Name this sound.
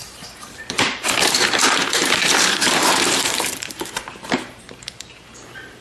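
cat food bag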